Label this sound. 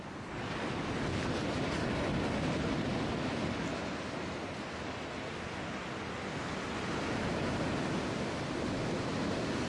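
ocean waves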